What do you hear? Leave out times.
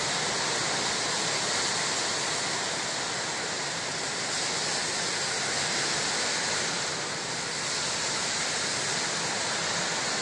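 Heavy rain pouring down: a steady, dense hiss with no thunder heard.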